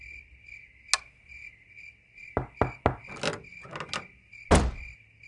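Crickets chirping in a steady high trill that pulses about three times a second. From about a second in come a series of sharp knocks and thumps, the heaviest near the end.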